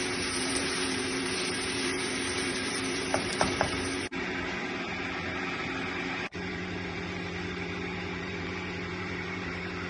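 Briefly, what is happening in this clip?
Spiced chicken pieces frying in a nonstick pan, a steady sizzle.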